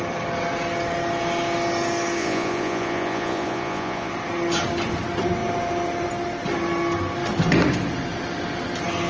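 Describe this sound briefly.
Hydraulic metal-chip briquetting press running: its hydraulic power unit's steady hum and whine.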